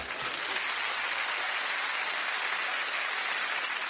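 Studio audience applauding; the clapping starts suddenly and holds steady.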